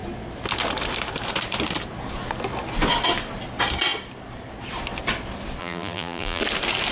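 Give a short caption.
Plastic accessory bags from a motherboard box being handled, crinkling and rustling in several short bursts.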